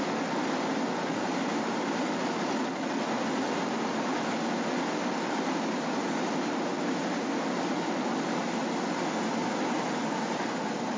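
A train passing close by: a steady, loud rumble of the wheels and wagons that fades away over the last couple of seconds.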